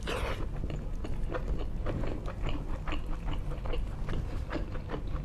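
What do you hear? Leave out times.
A person chewing a mouthful of pan-fried flatbread stuffed with greens, heard as a steady run of small wet clicks.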